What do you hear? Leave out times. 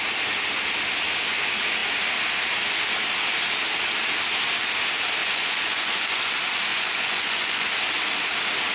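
HO scale model freight train, led by a Life-Like GP38 diesel locomotive, running on the track: a steady rolling hiss of wheels on rail and the model's motor.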